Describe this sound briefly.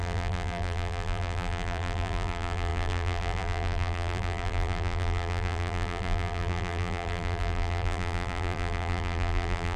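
Plough body cutting through stubble ground: soil crunching and straw stalks snapping in many sharp clicks, with the tractor's engine rumbling underneath.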